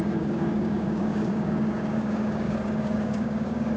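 Goggomobil's two-stroke twin-cylinder engine running at a steady pace while the car drives along, heard from inside the cabin.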